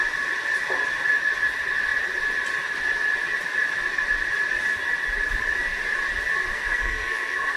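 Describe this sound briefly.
A very long subway escalator running: a steady high-pitched whine with a fainter lower tone and a light hiss beneath.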